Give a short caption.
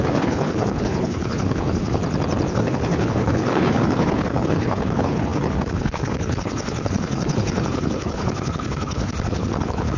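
Bell 47 helicopter's piston engine and rotor running steadily in flight, heard from on board as a loud, even rush of noise.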